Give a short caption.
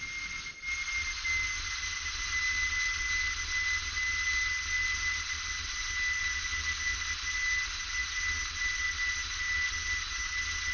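Cabin noise of a single-engine light aircraft in flight.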